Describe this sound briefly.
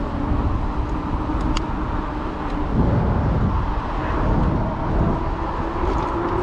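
Riding noise from a fat-tire e-bike on a road.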